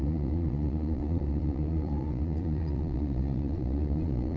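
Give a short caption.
Steady cabin rumble of an Airbus A320 in flight on its landing approach: engine and airflow noise heard from a window seat beside the wing engine, even and unbroken, with a faint steady whine above it.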